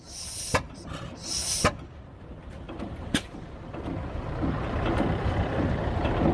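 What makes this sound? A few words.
stationary engine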